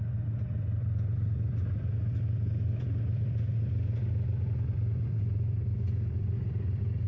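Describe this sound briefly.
Double-stack container train's well cars rolling past, a steady low rumble of steel wheels on the rails.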